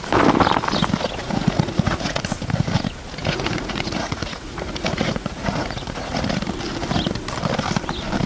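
Hoofbeats of an American Paint Horse walking under a rider on snow-covered ground: a steady run of irregular footfalls, with a louder burst of noise a little before half a second in.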